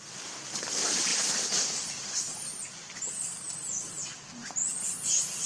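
Infant pig-tailed macaque crying with a run of high-pitched, arching squeaks, starting about two and a half seconds in, after a harsher noisy burst about half a second in.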